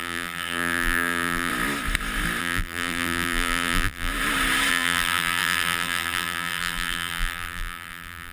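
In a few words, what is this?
dirt bike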